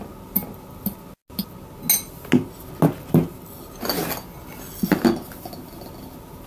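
A metal fork clinking against a glass bowl, with a few sharp clinks about two to three and a half seconds in, then softer knocks and rustling as dishes are moved on the table.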